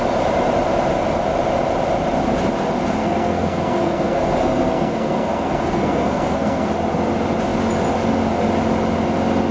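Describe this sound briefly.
Nova Bus LFS articulated city bus running, heard from inside the cabin: a steady engine and drivetrain drone with road rumble, its hum shifting slightly as speed changes, with a few faint rattles.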